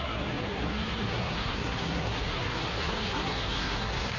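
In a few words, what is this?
waterfall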